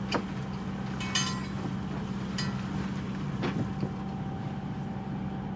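Sailboat's inboard diesel engine running steadily while motoring, a low even drone. A few light clicks and a brief metallic rattle about a second in.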